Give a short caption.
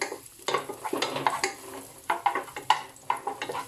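A utensil stirring and scraping garlic in hot olive oil in a pan, quick clicks against the metal over the sizzle of frying.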